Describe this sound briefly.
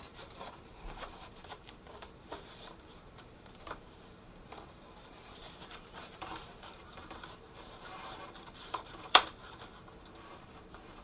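Foam-board model airplane parts being handled and slid together: foam rubbing and scraping against foam, with a few sharp taps.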